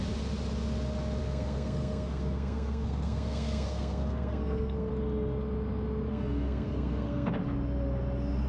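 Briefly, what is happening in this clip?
Diesel engine of a heavy construction machine running steadily under work, with a whine that shifts in pitch.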